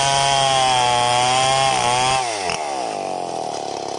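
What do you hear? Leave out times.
Big two-stroke chainsaw ripping lengthwise through a molave hardwood log, held at steady high revs under load with a slight wavering in pitch.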